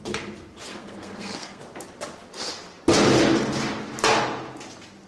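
Sheet-metal cover panel of a thermal test chamber being handled and set down: two heavy thumps about a second apart, the louder one about three seconds in, each trailing off briefly.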